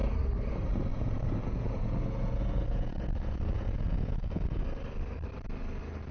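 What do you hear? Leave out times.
Honda Africa Twin motorcycle under way: a steady low engine rumble under a constant rush of wind noise.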